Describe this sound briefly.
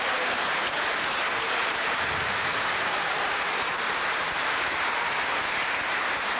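Large concert audience applauding steadily.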